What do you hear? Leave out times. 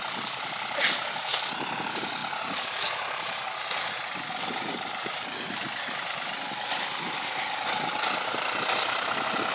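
Diesel farm tractor pulling a plough through stubble.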